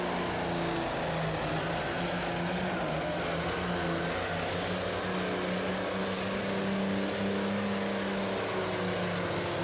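John Deere 5010 classic super stock pulling tractor's diesel engine running hard under load as it drags the weight sled. The loud engine note holds steady, with small rises and dips in pitch.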